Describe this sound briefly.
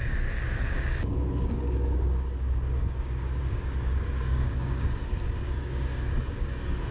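Inokim OXO dual-motor electric scooter being ridden at speed: a steady low rumble of wind on the microphone and tyres on pavement.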